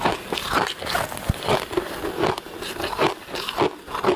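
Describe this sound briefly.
Close-miked chewing of powdery shaved ice.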